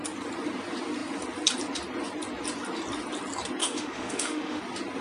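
Close-up eating sounds of a person tearing and eating butter naan with butter paneer: scattered small wet clicks and smacks from fingers on the bread and from chewing. A steady low hum runs underneath.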